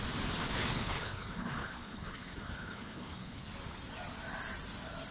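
An insect calling in short, high-pitched trills, about five of them, one roughly every second, over a faint background hiss.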